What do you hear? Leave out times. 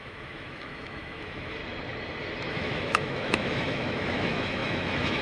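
Diesel freight train passing on the rail line, its rumble and rail noise growing steadily louder as the KiwiRail locomotives approach.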